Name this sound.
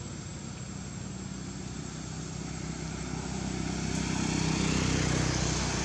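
engine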